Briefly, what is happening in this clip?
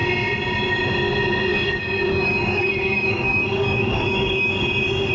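Wheel flanges of a long freight train of hopper cars squealing as it rounds a tight curve: several steady high-pitched squeals that come and go and overlap, over the rumble of the rolling cars.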